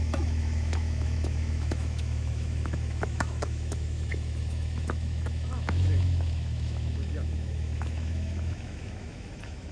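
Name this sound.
engine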